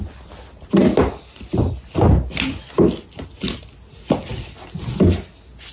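A person moving about and taking books from a shelf: a string of about seven irregular thumps and knocks.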